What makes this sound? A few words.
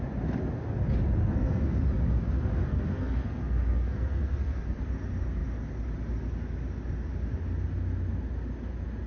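urban ambience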